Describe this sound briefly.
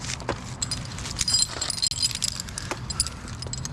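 Metal climbing hardware (carabiners and other gear) jangling and clinking in quick irregular clicks, over a steady low hum.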